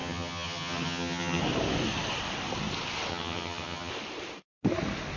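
Sea waves washing against a rocky shore, with wind rumbling on the microphone. The rush swells for a couple of seconds, then the sound cuts out for a moment about four and a half seconds in.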